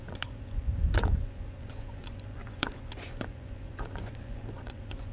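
Scattered light clicks and ticks, with one louder knock about a second in, from handling a hooked catfish and its fishing line at the side of a plastic kayak.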